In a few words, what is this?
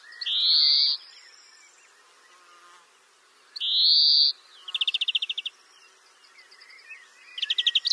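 songbird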